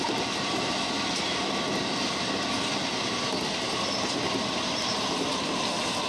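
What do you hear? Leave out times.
Inside a 205-series electric train: the wheels rumble and clatter over the rails while a whine falls steadily in pitch as the train brakes into a station.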